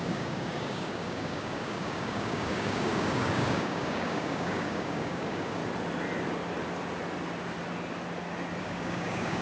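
Ocean surf breaking on a sandy beach: a steady wash of waves with no distinct single breakers, swelling slightly about three and a half seconds in.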